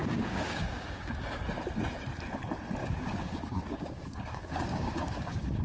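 A Belgian Malinois leaps from the bank into a canal with a loud splash, then water splashes and sloshes as the dogs swim and wade. A second swell of splashing comes near the end.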